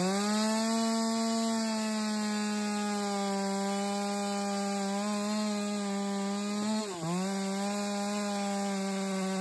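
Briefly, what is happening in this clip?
Ported big-bore chainsaw bucking firewood.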